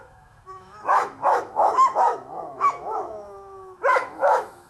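Belgian Malinois barking in loud bursts, about seven barks starting about a second in, with a drawn-out falling howl between them near the middle.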